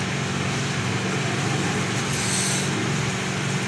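Steady background hum and hiss, with a sharp clank near the end as the plate used as a lid is lifted off the frying pan of potatoes.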